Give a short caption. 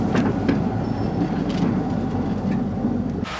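Ride in an open carriage of a 50 cm narrow-gauge railway, with wheels running and clicking over the rail joints. After an abrupt change, an oncoming train of the same line passes close alongside on the next track.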